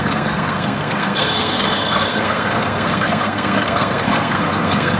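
Two commercial planetary food mixers running together at medium speed: a steady hum of motors and gear drives. A thin high tone comes in briefly about one and a half seconds in.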